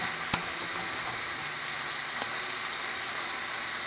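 Ground Italian sausage sizzling steadily in a skillet, with a sharp knock of the wooden spoon against the pan about half a second in.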